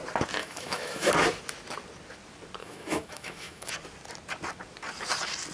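Pages of a glossy magazine being turned and handled: paper rustling and crinkling with small clicks, a louder rustle about a second in and denser rustling near the end.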